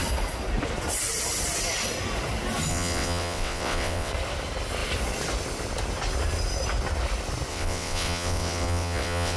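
Passenger train cars rolling on the rails through a curve with a steady low rumble, and a high wheel squeal about a second in that comes back more faintly near three seconds.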